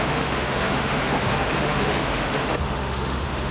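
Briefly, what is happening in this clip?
Steady rushing of water with a low, even hum underneath.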